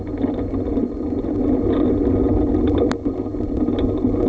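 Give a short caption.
Wind and road noise on a camera mounted on a moving bike with a Weehoo trailer bike.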